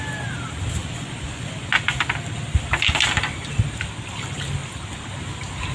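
Shallow lake water splashing at the shore in two short crackling bursts, about one and a half and two and a half seconds in, the second louder.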